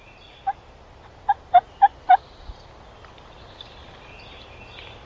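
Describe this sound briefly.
Turkey yelping in short sharp notes: two, a pause.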